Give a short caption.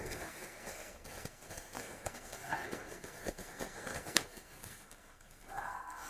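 Thin disposable plastic gloves crinkling as they are pulled on, with quiet sips and light clicks of a small metal spoon in a glass cup.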